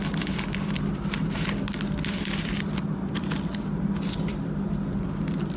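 Tissue paper crinkling in soft, scattered crackles as it is folded back and forth into fan pleats and each fold pressed flat against a tabletop.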